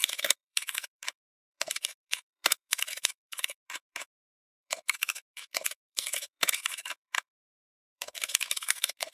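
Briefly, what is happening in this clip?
Computer keyboard typing: quick runs of keystroke clicks broken by short pauses.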